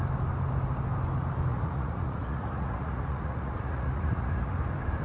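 Steady rumble of a distant jet airliner's engines as it touches down and rolls out on the runway.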